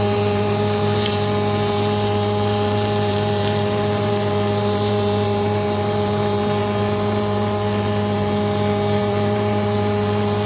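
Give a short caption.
Spindle moulder with a Steff 2034 power feeder cutting a profile along a softwood board, a steady motor hum under the high-pitched hiss of the cutter working the wood.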